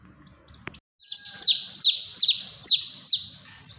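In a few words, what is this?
bird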